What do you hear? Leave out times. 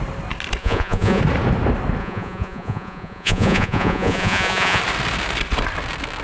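Fireworks display: aerial shells banging in rapid, irregular succession.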